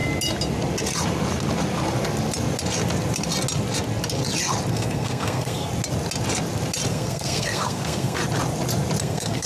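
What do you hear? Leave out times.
Metal spatula stirring and scraping food in a steel pan, with repeated sharp clinks against the pan over a steady low rumble.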